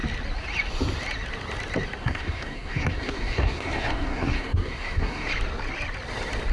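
Small waves lapping against a fishing boat's hull: a run of irregular light slaps and knocks over a soft wash of water.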